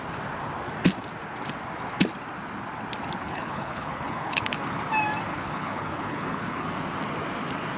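Steady street-traffic and wind noise heard from a moving bicycle, with two sharp knocks about a half and two seconds in and a brief high tone about halfway through.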